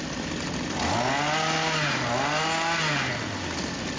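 Small petrol brush cutter engine revved twice on its throttle, each rev rising and falling back to idle, over the steady idle of the running machines.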